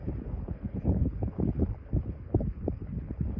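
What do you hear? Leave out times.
Wind buffeting the microphone: a low, gusty rumble that surges unevenly.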